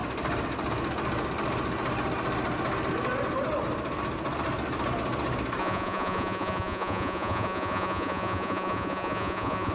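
A machine running steadily with a regular mechanical clatter.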